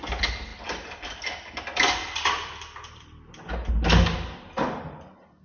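Handling noise from a camera being carried: a run of knocks, rubbing and low rumbles, loudest about three and a half seconds in. Near the end comes a short click as a wooden door is opened.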